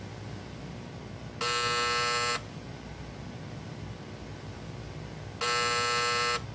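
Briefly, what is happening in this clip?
Telephone ringing with a buzzing ring.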